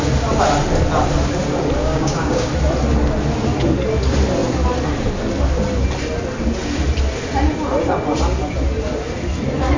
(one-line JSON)
{"title": "berlin, herzbergstraße: dong xuan center, halle - the city, the country & me: dong xuan center, hall 3", "date": "2011-03-06 17:22:00", "description": "soundwalk through hall 3 of the dong xuan center, a vietnamese indoor market with hundreds of shops where you will find everything and anything (food, clothes, shoes, electrical appliance, toys, videos, hairdressers, betting offices, nail and beauty studios, restaurants etc.)\nthe city, the country & me: march 6, 2011", "latitude": "52.53", "longitude": "13.49", "altitude": "52", "timezone": "Europe/Berlin"}